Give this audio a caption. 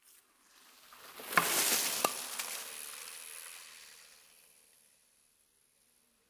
Sound effects > Other mechanisms, engines, machines
Bicycle riding in the forest, with a yeeted object. Location: Poland Time: November 2025 Recorder: Zoom H6 - XYH-6 Mic Capsule
bicycle, impact, bike, stereo, forest, field-recording